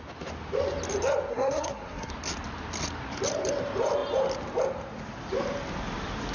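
Irregular clicks and clinks of a hand tool as bolts are tightened one after another in a crisscross order. Several short, high whining cries come in about half a second in and again near the middle.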